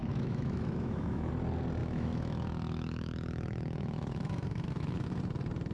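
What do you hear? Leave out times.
Racing flat kart engines running hard on a dirt oval, heard from on board one kart among the pack. The engine note falls and rises again several times as the karts lap.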